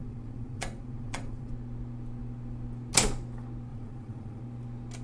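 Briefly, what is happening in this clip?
Royal Award Series 1200 electric typewriter with its motor humming steadily, and a handful of sharp mechanical clacks from its carriage and keys.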